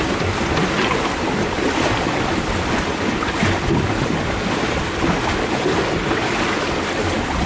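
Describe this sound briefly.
Sailboat at sea: water washing and splashing against the hull, with wind blowing.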